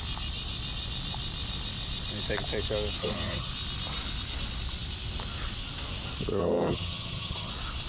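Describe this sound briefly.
Steady high-pitched drone of insects.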